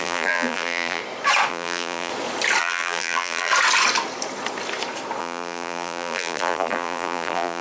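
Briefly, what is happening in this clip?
Two sharp knocks.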